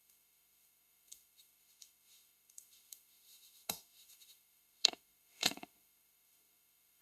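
Small plastic Lego bricks being handled and pressed together by hand: faint light ticks and rattles, then three sharper clicks in the second half as pieces snap into place.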